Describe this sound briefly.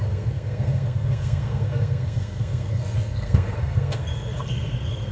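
A steady low hum throughout, with faint eating sounds over it: chewing and scattered clicks of chopsticks on a bowl of spicy instant noodles.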